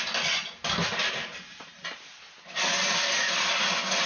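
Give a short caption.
Knocks and scrapes of hard materials being handled and slid into place.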